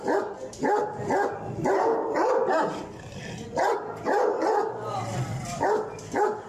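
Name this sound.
dog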